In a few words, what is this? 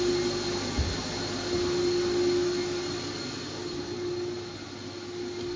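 air mover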